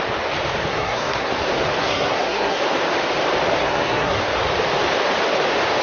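Steady wash of small waves breaking along a shore, mixed with wind.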